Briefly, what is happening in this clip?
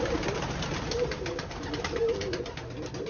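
Domestic pigeons cooing continuously, several birds at once, with occasional quick wing flaps as birds fly in and land.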